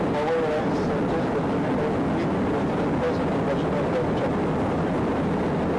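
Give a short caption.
Steady, loud engine and airflow drone of a small aircraft, heard from inside the cabin.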